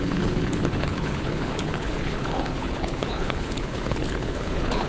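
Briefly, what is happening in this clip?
Rain falling on wet paving, a steady patter of many small drops over a low, even hiss.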